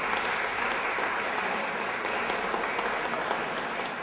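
Audience applauding, a dense steady clapping that starts to fade out near the end.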